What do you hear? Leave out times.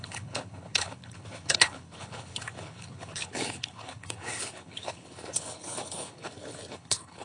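People eating noodle soup: slurping and chewing, with many sharp clicks of chopsticks and spoons against stainless-steel bowls.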